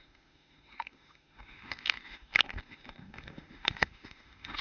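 Shallow seawater sloshing and splashing against a waterproof action camera held at the surface, with irregular sharp splashes as the camera bobs at the waterline.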